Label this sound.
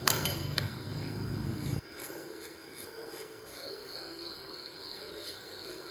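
cricket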